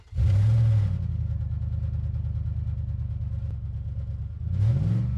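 Car engine: a rev about half a second in, then steady running, and a second rev that rises and falls near the end before it cuts off sharply.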